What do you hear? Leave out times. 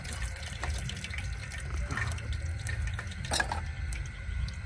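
Tadka frying: food and spices sizzling and crackling in hot oil.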